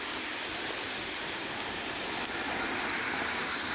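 Street traffic on a slushy, snow-covered road: cars and a bus passing, with a steady hiss of tyres through wet slush.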